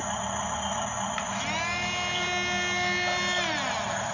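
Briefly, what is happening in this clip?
Small electric motor of a toy RC bulldozer whining as it drives.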